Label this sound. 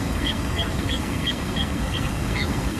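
animal call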